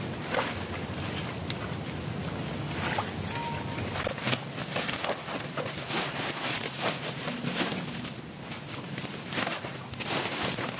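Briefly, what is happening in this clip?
Shallow muddy stream water sloshing and splashing as someone wades in it and packs a log and palm fronds into a makeshift dam.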